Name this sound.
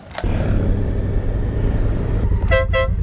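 vehicle horn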